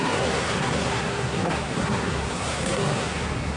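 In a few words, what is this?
wind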